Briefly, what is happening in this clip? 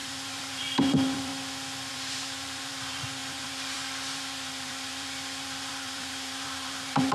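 Computer mouse clicking.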